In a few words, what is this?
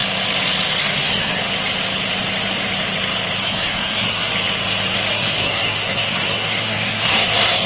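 tractor engine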